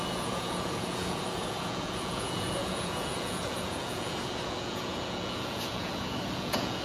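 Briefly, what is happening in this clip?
Johnford DMC-1500H vertical machining center running powered up.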